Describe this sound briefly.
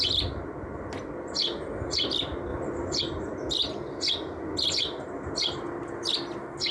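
A bird chirping over and over.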